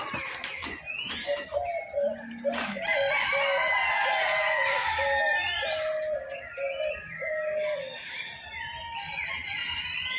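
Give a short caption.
Dawn chorus: a rooster crowing several times over many songbirds chirping and calling, with quick rising chirps throughout.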